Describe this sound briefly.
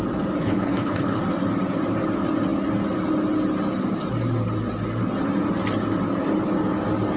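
CAT E120B excavator, heard from inside the cab: the diesel engine runs steadily under working load while the K3V hydraulic pump drives the boom and bucket through digging and swinging. A faint whine rises and falls a few times.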